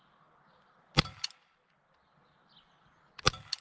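Two shots from a Walther PPQ M2 4.5 mm CO2 blowback pellet pistol, about two and a quarter seconds apart. Each sharp crack is followed about a quarter second later by a fainter click.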